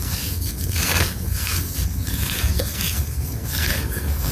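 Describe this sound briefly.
Digging knife being driven and worked into grassy sod: several short scrapes and tears of soil and roots, over a low steady rumble.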